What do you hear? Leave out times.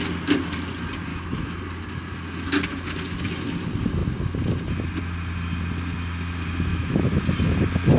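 Tractor diesel engine running under load while a tractor-drawn corn-stalk chopper shreds stalks with a crackling rattle.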